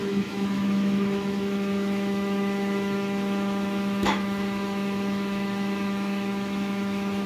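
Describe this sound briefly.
A log splitter's motor running with a steady hum as logs are pushed onto the wedge and split.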